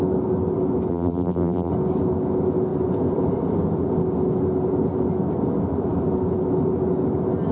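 Steady cabin noise of an Airbus A321-231 in cruise, heard from a window seat over the wing: the rush of airflow and the drone of its IAE V2500 engines, with one held hum tone running through it.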